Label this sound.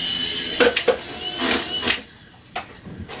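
RC helicopter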